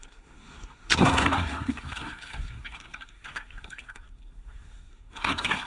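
Water splashing and sloshing about half a second in, as a freshly caught bluegill is dropped into a bucket of water, followed by a shorter burst of splashing near the end.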